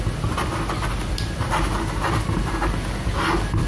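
Pen writing on paper: a run of faint, short scratching strokes as words are written, with one sharper tap shortly before the end.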